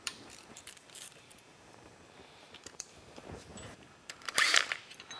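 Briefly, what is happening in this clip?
Small metal engine parts clinking and clicking as they are handled by hand.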